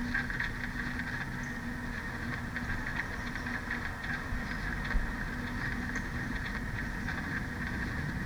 Soundscapes > Nature
Dendrophone is a site-specific sound installation by Peter Batchelor located in Alice Holt Forest, Surrey, UK, that transforms local environmental data into immersive sound textures. These recordings are made directly from the installation’s multichannel output and capture both its generative soundscape and the ambient natural environment. The sounds respond in real-time to three key ecological variables: • Humidity – represented sonically by dry, crackling textures or damp, flowing ones depending on forest moisture levels. • Sunlight energy – conveyed through shifting hissing sounds, juddery when photosynthetic activity is high, smoother when it's low. • Carbon dioxide levels – expressed through breathing-like sounds: long and steady when uptake is high, shorter and erratic when it's reduced. The installation runs on a DIY multichannel system based on Raspberry Pi Zero microcomputers and low-energy amplifiers.
alice-holt-forest, artistic-intervention, data-to-sound, Dendrophone, field-recording, modified-soundscape, natural-soundscape, nature, phenological-recording, raspberry-pi, sound-installation, soundscape, weather-data